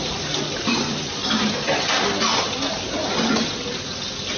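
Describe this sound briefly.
Metal utensil clanking and scraping against steel woks as pork and shrimp bánh xèo filling is stirred in hot oil, with a steady frying sizzle underneath. The knocks come irregularly.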